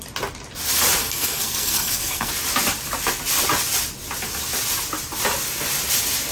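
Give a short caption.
Handling noises from unpacking and assembling an electric bike: scattered clicks, knocks and rustling of parts and packaging.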